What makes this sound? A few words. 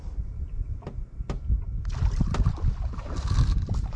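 fish splashing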